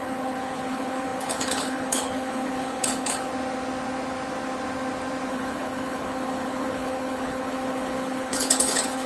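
Wire cutters snipping burrs and weld spatter off a small welded steel-rod figure: sharp metallic clicks, a few about one to three seconds in and a quick run of them near the end, over a steady hum.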